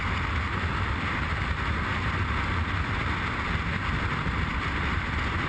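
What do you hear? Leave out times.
Freefall airstream buffeting a camera's microphone during a skydive: a loud, steady rush of wind noise.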